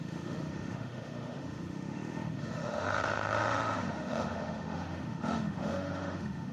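Trail motorbike engine revving hard as it climbs a steep muddy bank, rising to its loudest surge about two and a half seconds in and revving up again briefly near the end.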